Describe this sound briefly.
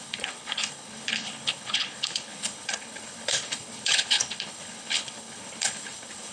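Irregular sharp clicks and taps of the parts of a BRS-99 9mm carbine being handled and fitted by hand.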